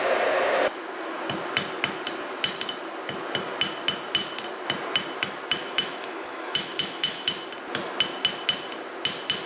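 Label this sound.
hammer and anvil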